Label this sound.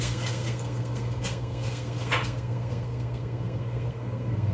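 food handling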